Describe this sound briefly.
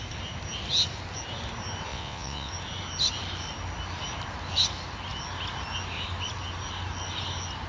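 A steady chorus of chirping insects, with a few short bird chirps over a low, steady rumble.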